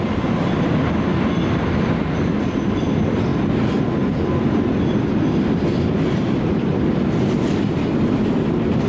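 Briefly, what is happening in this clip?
Freight train of railway tank wagons rolling past at speed behind a PKP ET22 electric locomotive: a loud, steady rumble of wheels on rail.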